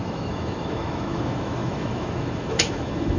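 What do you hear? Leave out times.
Hand tools clicking and clattering as they are picked up and set down on a cloth-covered table.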